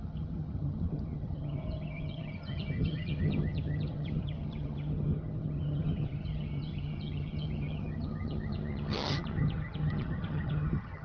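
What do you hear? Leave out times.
Low wind rumble on the microphone.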